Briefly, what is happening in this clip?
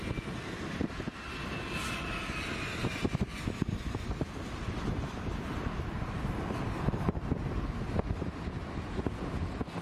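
Freight train passing close by.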